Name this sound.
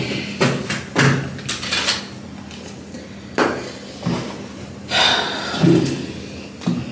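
water tap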